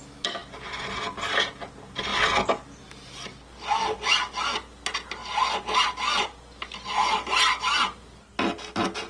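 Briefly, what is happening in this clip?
Abrasive block and metal file scraping back and forth over the metal frets of an acoustic guitar during fret leveling and dressing.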